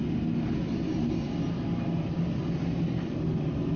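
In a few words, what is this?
rumble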